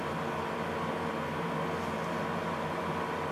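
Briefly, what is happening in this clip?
Steady mechanical hum of a running room appliance, with a few fixed tones over a hiss.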